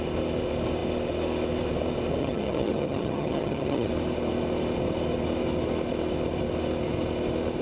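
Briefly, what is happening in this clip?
Tillotson 212 Hemi single-cylinder engine on a mini bike under full throttle.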